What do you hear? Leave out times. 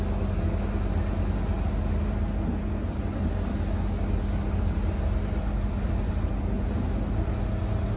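Scania K320UB city bus's rear-mounted diesel engine heard from inside the cabin: idling with a steady hum.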